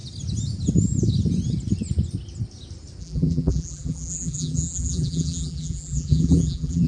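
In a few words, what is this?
birds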